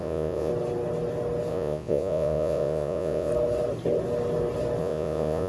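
Electrolux LAC17 top-load washing machine agitating a load of blankets: the motor runs with a steady hum, dropping out briefly about every two seconds as the impeller changes direction.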